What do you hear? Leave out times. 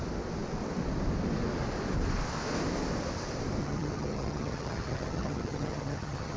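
Whitewater rapids rushing and churning around a solo open canoe, with waves splashing over the bow and wind buffeting the microphone.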